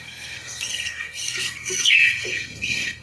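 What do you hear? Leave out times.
Budgerigars chirping.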